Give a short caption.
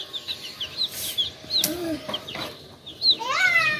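Young pullet chicks peeping: many short, high chirps repeated over and over.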